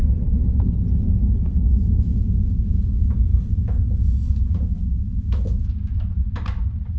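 A loud, steady low rumbling drone, with scattered faint clicks and knocks over it and two sharper knocks about five and a half and six and a half seconds in.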